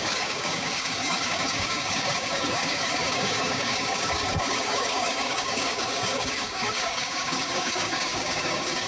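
Heavy hail falling: a dense, steady clatter of hailstones striking the ground and roofs, with a constant patter of sharp ticks.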